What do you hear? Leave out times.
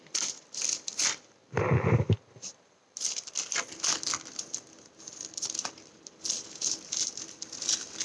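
Clear plastic sleeve around a potted plant crinkling and crackling in irregular bursts as it is handled and unwrapped.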